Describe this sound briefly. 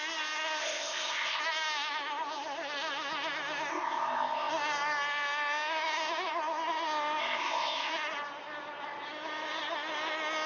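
Two-stroke gas engine of an RC hydroplane running at speed on the water: a continuous high buzzing whose pitch wavers up and down with the throttle. It is a new engine on its break-in run, held mostly at part throttle with short bursts of more power.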